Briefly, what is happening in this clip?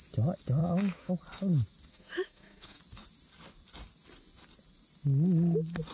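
Steady high-pitched drone of insects, with a small garden trowel scratching and clicking through soil and grit as puffball mushrooms are dug out.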